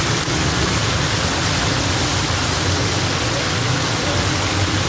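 Fish deep-frying in a large wok of hot oil: a steady, loud sizzle, with a low rumble underneath.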